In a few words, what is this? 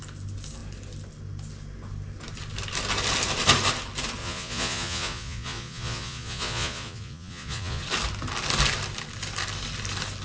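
plastic bag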